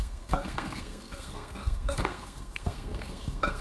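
A hand kneading chunks of goat meat coated in flour, spices and olive oil in a glass bowl: irregular soft handling noises with knocks against the glass.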